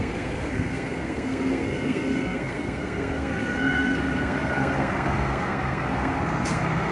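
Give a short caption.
Transperth electric multiple-unit train running along the station platform.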